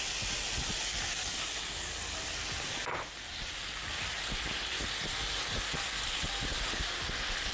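Basterma frying in ghee in a stainless steel frying pan, stirred with a spatula: a steady sizzle, with one brief sharp squeak a little over a third of the way in.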